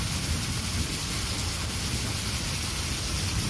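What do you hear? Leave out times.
Steady rain falling on wet ground and runoff water, with a steady low rumble underneath.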